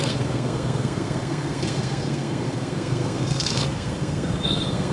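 Low steady hum of a motor vehicle engine, with a few brief rustles as pineapples and their leafy crowns are handled. A short high tone sounds about four and a half seconds in.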